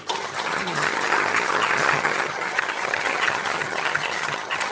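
Audience applauding, quickly building to a steady, dense clapping.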